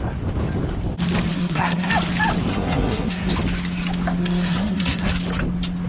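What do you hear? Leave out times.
An excited beagle whining and yelping on a boat deck as a yellowtail snapper is brought aboard in a landing net.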